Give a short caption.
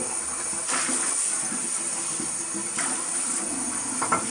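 Water running steadily, with a couple of small knocks.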